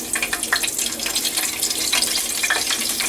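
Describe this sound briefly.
Slit green chillies hitting hot oil in a frying pan.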